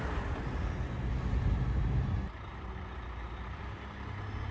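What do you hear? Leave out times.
Road traffic with heavy trucks passing one after another, their engines swelling and fading as each goes by.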